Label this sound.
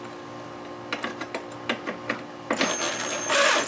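cordless drill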